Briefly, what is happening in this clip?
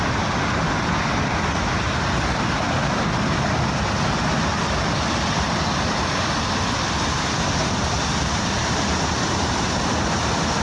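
Steady rumble of road traffic on the I-95 elevated highway overhead, a continuous low hum of passing vehicles.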